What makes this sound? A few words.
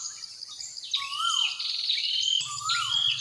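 animal call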